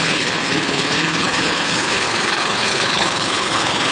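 Scania V8 diesel engine of a pulling truck running flat out under heavy load as it drags the weight sled, loud and steady.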